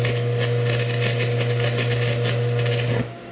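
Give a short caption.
Stick welding with a Vulcan Commander 225 transformer arc welder, running a stringer bead. The electrode arc crackles and buzzes steadily with a strong low hum.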